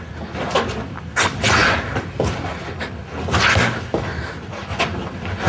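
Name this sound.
martial arts strikes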